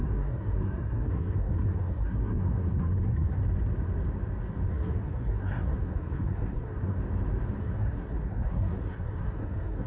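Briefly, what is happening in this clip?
A car driving along the road: a steady low rumble of road and engine noise.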